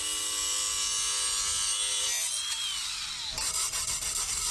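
A power tool cutting into the steel blade of a concrete trowel to reshape it into a narrow scraper: a steady whine over a harsh hiss that shifts in pitch and character about two and a half seconds in and again about a second later.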